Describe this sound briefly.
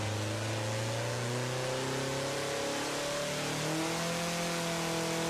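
Air-cooled Volkswagen Type 1 flat-four with twin dual-throat carburettors running loud on an engine dyno.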